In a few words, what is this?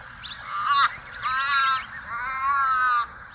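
animal call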